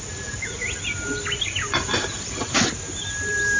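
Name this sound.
shovel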